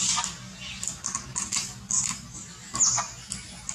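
Baby macaque suckling at its mother's nipple: a run of quick, irregular wet clicks and smacks from its mouth.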